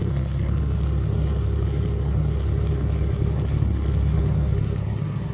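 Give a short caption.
A HAIHONG CTX8010 mini excavator's engine idling steadily.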